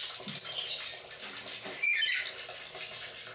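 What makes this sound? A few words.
lory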